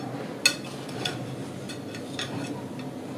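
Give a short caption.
Serrated bread knife cutting through a soft round bread on a plate, with repeated clicks and taps of the blade against the plate.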